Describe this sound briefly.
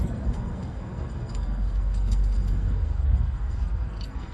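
Loose metal parts of a threaded-rod bush puller clinking and jangling as they are handled.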